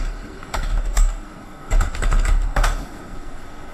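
Keystrokes on a computer keyboard typing a file name: irregular key clicks, most of them bunched together about two to three seconds in.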